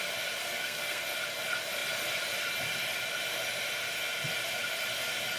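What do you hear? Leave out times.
A steady hiss with a faint whir, with no distinct knocks or clicks.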